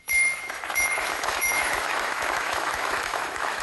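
Game-show puzzle-board chime rings three times about two-thirds of a second apart, each ding marking a letter A lighting up on the board, over studio audience applause.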